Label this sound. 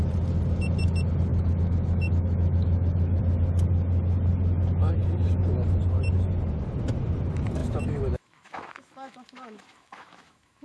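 car engine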